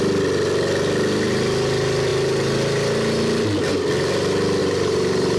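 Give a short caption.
Carburetted car engine running on a workshop test stand during its test run, at a steady idle, its speed shifting a little now and then as the throttle is worked.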